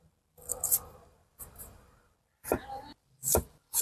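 A large kitchen knife scraping the skin off a piece of ginger, then cutting it on a thick wooden chopping block, with three sharp knocks of the blade on the block in the second half.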